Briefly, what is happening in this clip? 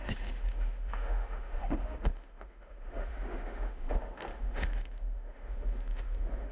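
Sea water splashing and rushing over a surfboard-mounted action camera as a surfer paddles into and rides a wave.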